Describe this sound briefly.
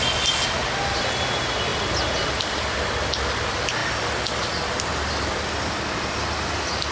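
Diesel-electric locomotive engine running with a low, steady hum as it creeps forward at walking pace, under a haze of background noise and scattered voices.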